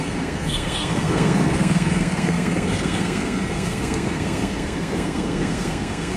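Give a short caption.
Goods train of covered freight wagons rolling past.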